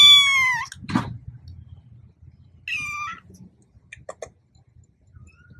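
White kitten meowing twice in a high-pitched voice: a loud call about a second long that dips at the end, then a shorter, fainter meow about three seconds in.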